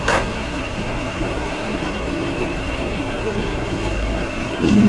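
Steady machinery hum with a faint high whine, under one light clink of a metal spoon on a ceramic bowl shortly after the start. A short, low "mm" near the end.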